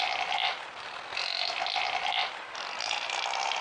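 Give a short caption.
Chamois calling.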